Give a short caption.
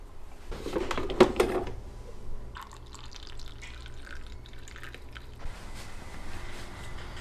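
Liquid being poured and dripping in short spells, with small clicks in between.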